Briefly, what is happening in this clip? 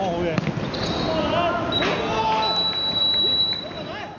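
Football players calling and shouting to each other during open play, with thuds of ball kicks and footfalls on the hard artificial turf.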